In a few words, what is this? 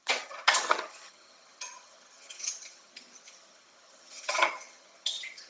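scissors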